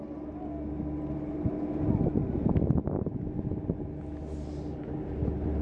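Strong wind buffeting the microphone: a heavy, uneven low rumble that swells and eases with the gusts.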